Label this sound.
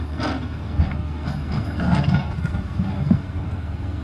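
excavator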